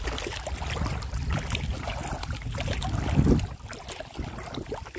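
Motorboat wake waves slapping and sloshing against a canoe's hull, over a low rumble that swells about three and a half seconds in and then drops away.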